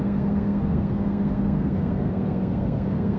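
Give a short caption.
Jet-drive outboard on an aluminum jon boat running underway at a steady speed. Its engine note holds one pitch over a rush of water and wind.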